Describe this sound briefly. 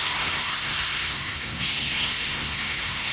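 Covered grain hopper cars of a long freight train rolling past close by: a steady hiss and rumble of steel wheels on the rails, with a few short knocks from the wheels.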